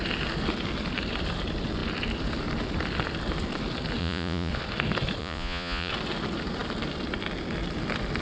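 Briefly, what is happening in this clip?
Bicycle rolling along a trail: a steady crackling tyre noise mixed with wind on the microphone.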